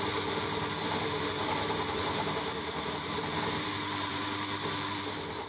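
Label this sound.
milling machine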